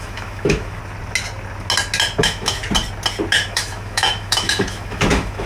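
Irregular hard clinks and taps of kitchenware, some with a short ring, about a dozen of them, bunched together a little after one and a half seconds in, over a faint steady hum.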